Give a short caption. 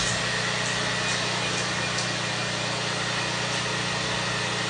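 A faint, steady low hum under an even hiss.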